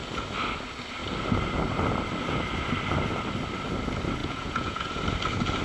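Wind buffeting the microphone of a moving camera: a steady rushing with irregular low gusts.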